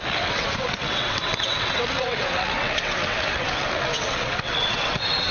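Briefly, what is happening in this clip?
Loud din of a volleyball tournament hall: many people talking at once, with frequent ball hits and bounces from the surrounding courts. Several short, high referee whistles sound through it.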